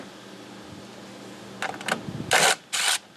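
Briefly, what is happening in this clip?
Cordless impact driver run in short bursts on the engine's fasteners.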